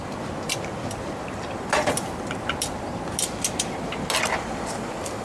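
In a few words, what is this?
utensils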